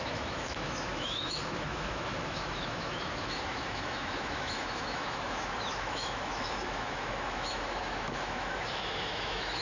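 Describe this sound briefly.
Wild birds chirping and trilling over a steady outdoor background hiss, with a few soft knocks and taps scattered through.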